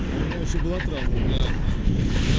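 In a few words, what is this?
wind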